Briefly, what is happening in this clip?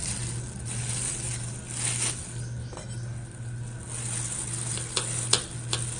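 Clear plastic food-prep glove crinkling and rustling as a hand handles pineapple rings on a plate, coming and going in bursts.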